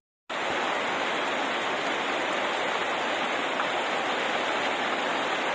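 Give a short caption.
Heavy rain pouring down steadily on pavement and leaves, a dense even hiss.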